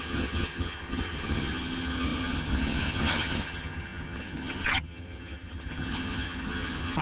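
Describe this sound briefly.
Dirt bike engine revving up and down as the bike is ridden over rough ground, with several sharp knocks as it jolts over bumps.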